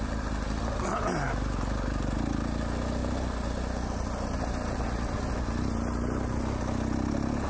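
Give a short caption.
BMW GS Adventure motorcycle's boxer-twin engine running under way on a dirt trail.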